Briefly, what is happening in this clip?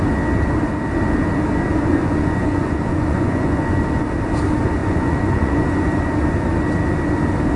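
A steady droning hum and rumble, even throughout, with a few faint clicks.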